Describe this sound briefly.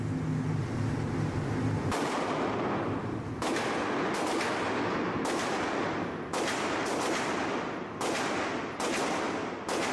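Gunshots echoing in an indoor shooting range.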